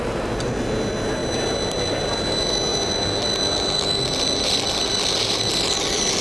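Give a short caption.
Electromagnetic fields made audible through a handheld induction receiver: a loud, dense buzzing hiss with steady high whistling tones and a slowly wavering tone above them.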